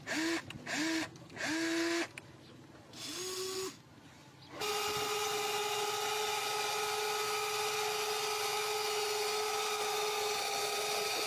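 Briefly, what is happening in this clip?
Small electric motors of a toy RC excavator whining as it drives its tracks and moves its arm.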